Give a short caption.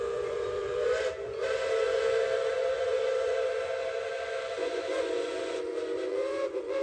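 Chime steam whistle of Tweetsie Railroad's steam locomotive No. 12, blown as the train pulls out.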